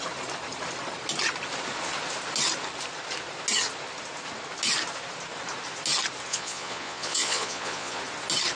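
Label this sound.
spatula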